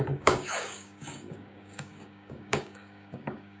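Pieces of chipboard and tape being handled on a tabletop: a handful of sharp taps and knocks, the loudest about half a second in, with quieter handling noise between.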